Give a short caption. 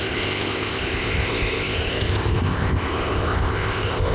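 Distant jet airliner climbing out after takeoff: a steady low engine rumble that grows slowly louder.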